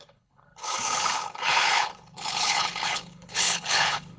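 AC cleaner aerosol can sprayed through a long extension straw into a car's dashboard air vent, in about five short hissing bursts after a quiet first second.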